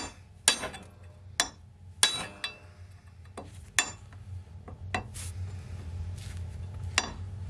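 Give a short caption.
Hammer striking a steel pin punch to drive an old copper nail out of a rusty iron strap held on a vise: a string of sharp metallic taps at uneven intervals, about a dozen and a half in all. The nail will not drive out.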